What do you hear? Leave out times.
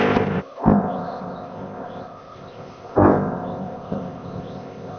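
Explosions from artillery fire.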